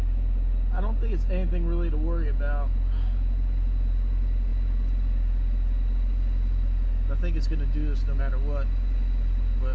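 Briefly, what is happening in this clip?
Car engine idling steadily, heard from inside the cabin, with an even low hum.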